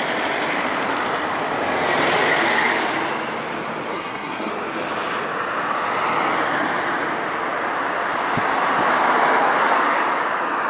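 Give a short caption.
Road traffic on a busy town street: cars passing in two long swells of tyre and engine noise.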